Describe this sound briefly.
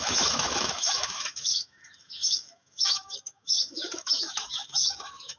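Domestic pigeons in a loft flapping their wings in a few loud bursts.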